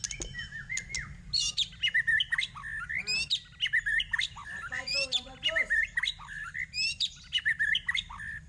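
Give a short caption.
Black-tailed white-rumped shama (murai batu) singing.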